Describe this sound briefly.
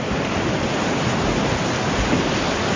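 Whitewater rapid rushing and churning around a kayak: a steady, loud wash of turbulent water.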